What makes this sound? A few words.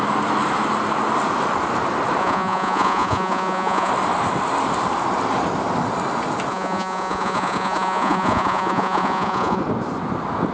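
traffic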